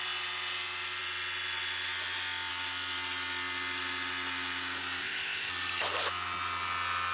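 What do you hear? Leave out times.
Vibrating-toothbrush motor with an offset weight buzzing steadily, mounted in an aluminium foil tray hull and run from a 9-volt battery.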